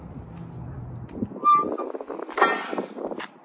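A man getting down off metal parallel dip bars: a brief metallic clink about one and a half seconds in, then a short, loud vocal exclamation, over a low outdoor rumble.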